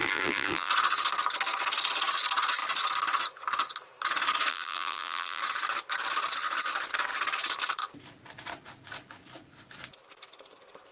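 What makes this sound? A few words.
scraper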